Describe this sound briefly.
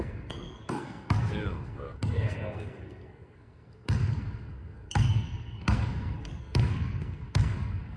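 A basketball dribbled on a hardwood gym floor: irregular hard bounces, each ringing on in the echo of the large empty hall.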